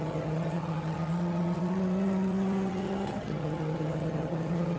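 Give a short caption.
Mini Cooper S (R53) race car's supercharged four-cylinder engine under hard load. Its note climbs slowly in long pulls and drops back sharply several times.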